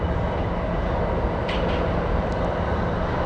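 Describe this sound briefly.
R68 subway train approaching through a curved tunnel toward the platform: a steady rumble of wheels on rail that grows slightly louder, with a couple of brief, faint high squeaks.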